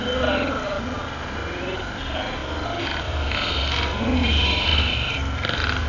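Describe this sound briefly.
Wind rumbling on the microphone of a camera left at the pitch edge, swelling in gusts.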